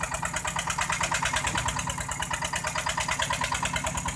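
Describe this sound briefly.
Fishing boat's engine running steadily with a fast, even chugging while the crew hauls in a net full of fish with the deck winch.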